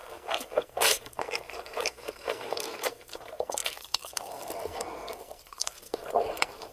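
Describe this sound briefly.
Slurping and chewing of saucy instant noodles eaten with chopsticks: wet sucking slurps and chews with many sharp lip smacks and clicks, coming in repeated mouthfuls.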